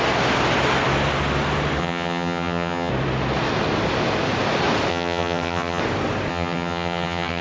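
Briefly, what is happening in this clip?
Ocean waves breaking on a sandy beach.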